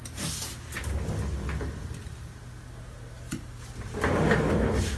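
Soft rubbing and handling noises from a glass facial suction cup with a rubber bulb being slid over oiled skin. There is a light click about three and a half seconds in and a louder rustle near the end.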